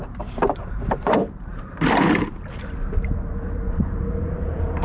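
Clicks and knocks of a wrench working on a small Suzuki outboard's spark plug as it is refitted. There is a louder, half-second rasping noise about two seconds in, and a faint steady hum from about two and a half seconds on.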